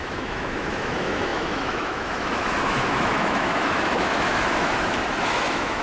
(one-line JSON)
{"title": "La Faute-sur-Mer, France - The sea", "date": "2018-05-23 18:00:00", "description": "Recording of the sea during high tide, receiding to low tide. Big but quiet waves.", "latitude": "46.34", "longitude": "-1.34", "timezone": "Europe/Paris"}